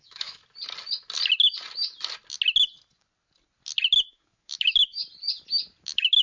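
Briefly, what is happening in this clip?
Caged prenjak merah (ashy tailorbird) calling excitedly: series of short, sharp, high chirps repeated over and over, mixed with sharp clicks as it flicks its wings and hops about the cage. This is the agitated fighting call sold as a lure for trapping.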